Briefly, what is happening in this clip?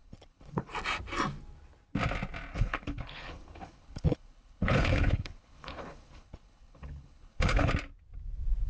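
Food-preparation handling: a knife cutting on a wooden board and grilled sausages handled on a metal tray, as a string of irregular separate strokes and scrapes.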